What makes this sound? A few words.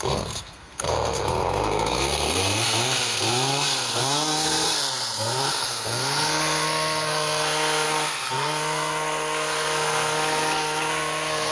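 petrol power tool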